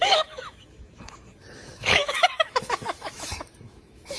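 Pit bull-type dog vocalizing in short grumbles and whines: one brief grumble just after the start, then a run of quick grumbling bursts with snorts from about two seconds in.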